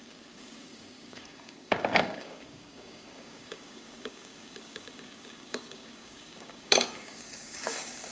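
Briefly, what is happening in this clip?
Diced beef and onions frying in a stainless steel pot, a soft sizzle broken by a few sharp spoon clinks.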